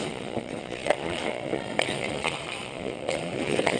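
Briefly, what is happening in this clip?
Ice hockey play: skate blades scraping and carving on the ice, with a handful of sharp clacks of sticks and puck.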